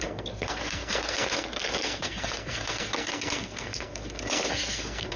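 Protective paper wrap being peeled and pulled off the underside of a new MacBook Air: irregular crinkling and rustling with many sharp crackles, loudest at the start and again about four and a half seconds in.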